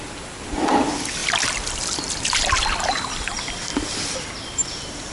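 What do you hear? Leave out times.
A small boat being paddled through shallow water: a few irregular, quiet strokes splashing, with water dripping and trickling in between.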